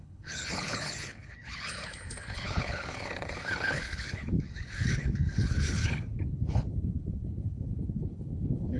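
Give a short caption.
Electric RC rock crawler's small 390 motor and gearbox whining at low speed in stops and starts, with tyres scraping and clicking over rock.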